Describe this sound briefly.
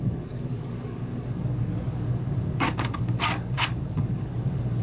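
RV rooftop air conditioner running on cool, with fan and compressor going, heard from inside the camper: a steady hum with air flow.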